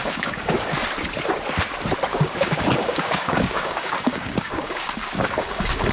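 Irregular crunching and rustling of footsteps and gear as a hiker walks a trail carrying a heavy backpack.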